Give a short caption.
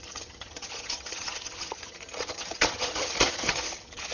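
Clear plastic packaging crinkling and rustling as hands grip and work it.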